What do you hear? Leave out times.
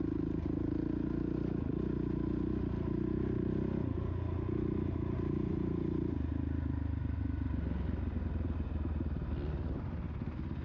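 Motocross dirt bike engine being ridden hard.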